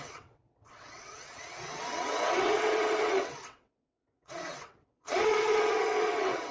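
Racerstar 2403 brushless motors on a racing quadcopter, spinning without propellers as the throttle is raised: a whine that climbs in pitch over about a second and a half, holds, then cuts off. A short blip follows, then a second steady whine near the end.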